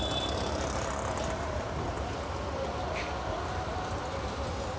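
Road traffic noise: a steady rumble of passing vehicles.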